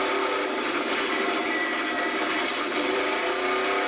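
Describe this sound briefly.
4x4 mud truck's engine running hard, heard from inside the caged cab. It is steady and loud, with small rises and falls in pitch.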